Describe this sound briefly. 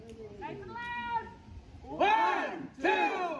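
A group of people shouting together in unison: a voice calls out first.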